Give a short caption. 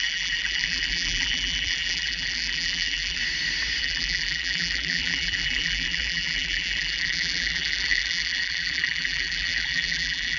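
Zipline trolley pulleys rolling fast along a steel cable: a loud, steady, high-pitched whine made of several tones over a low rumble.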